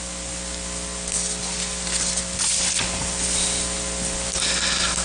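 Steady electrical mains hum picked up through a desk microphone, with a couple of brief soft rustles about two and a half seconds in and again near the end.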